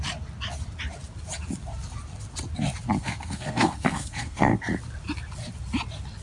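An Australian Shepherd puppy and Yorkshire terriers play-wrestling, making a string of short, irregular snuffles, grunts and small vocal noises. The noises are loudest around three and a half to four and a half seconds in.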